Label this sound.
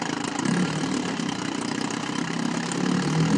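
outboard motor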